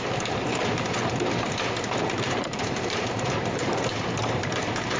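Optical tomato sorter-sizer running: a steady mechanical hum with frequent quick clicks and knocks as tomatoes are carried through and dropped out of a sizing lane.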